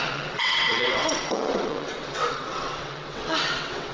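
Cable machine weight stack clanking down about half a second in, with a metallic ring that fades over about a second. Short voice sounds come before and after it.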